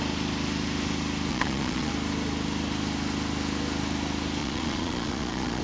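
A steady low mechanical hum with an even hiss over it, unchanging throughout, with one sharp click a little under one and a half seconds in.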